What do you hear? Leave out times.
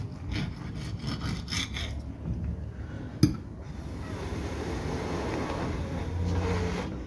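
Someone eating: chewing and breathing close to the microphone.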